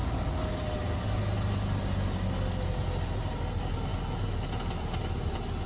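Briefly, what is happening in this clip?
Steady engine and road noise of a car driving along at speed, with a faint whine slowly falling in pitch.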